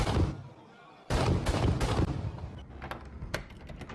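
Loud, harsh bursts of sound in the first couple of seconds, then a couple of sharp clicks from a door knob's latch as it is turned.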